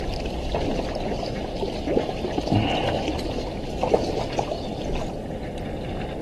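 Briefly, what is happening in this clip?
A hooked trout splashing at the surface of a stream as it is reeled in.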